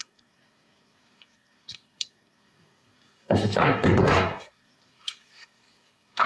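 Hand tools, pliers and a tester screwdriver, knocking and clattering against a galvanized metal sheet as they are picked up and handled. A few faint ticks come first, then a loud clatter about three seconds in that lasts about a second, and one more sharp knock near the end.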